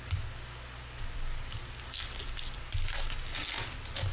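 Stiff chrome trading cards being shuffled and slid against one another by hand, a few short crinkly brushing sounds with the longest, loudest one a little past three seconds in.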